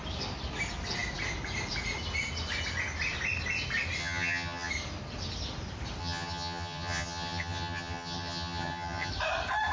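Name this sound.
rooster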